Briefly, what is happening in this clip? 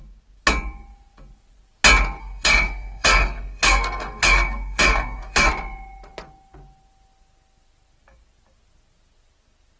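Hammer blows on steel, ringing metallically: a single blow.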